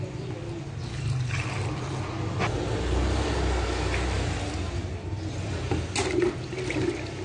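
Water poured from a steel ladle onto dry milk-powder dough mix in a metal tray: a steady pouring rush that builds, holds for a few seconds and eases off, with a couple of sharp clicks.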